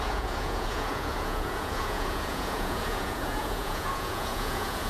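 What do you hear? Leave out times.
Big Thunder Mountain Railroad mine-train roller coaster running along its track, a steady rumble and rattle heard from aboard the train.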